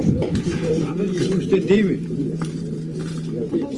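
Sharp clinks and rattles of hard debris, with people talking in the background and a low steady hum that stops near the end.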